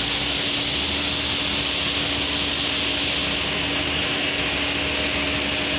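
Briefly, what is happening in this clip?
Diesel engines of a Lovol wheel loader and a Hino dump truck running steadily under load.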